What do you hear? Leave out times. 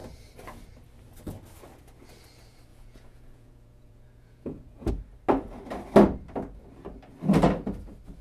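Handling noises of someone moving about in a small room.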